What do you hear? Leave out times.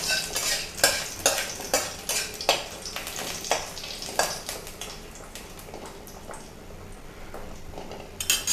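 Panch phoron and dried red chillies sizzling in hot oil in an aluminium kadai.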